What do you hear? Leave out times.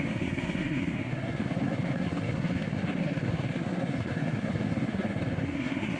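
A motor engine running steadily, as a low even drone.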